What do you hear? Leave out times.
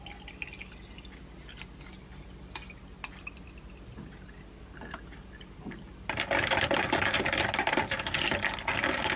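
Ice cubes clinking into a glass.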